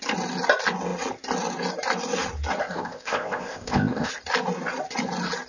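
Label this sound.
milk squirts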